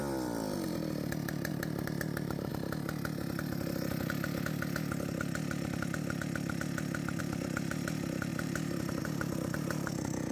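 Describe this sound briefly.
Vintage Stihl 075 AV 111 cc single-cylinder two-stroke chainsaw idling steadily.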